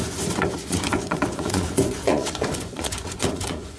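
Irregular small clicks and knocks of plastic as hands work the corrugated drain hose and grey plastic hose clips of a dish-drawer dishwasher.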